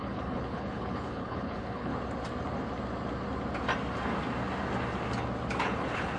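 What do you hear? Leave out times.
Large manual lathe running under power.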